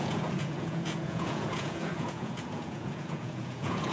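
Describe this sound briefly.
A Thomas C2 school bus driving, heard from inside the cabin: a steady engine drone with rattling and clattering from the body.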